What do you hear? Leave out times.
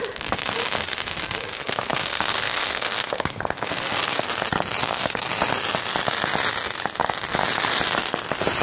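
A ground-launched fireworks battery (cake) firing a rapid, continuous string of shots, with dense crackling pops throughout.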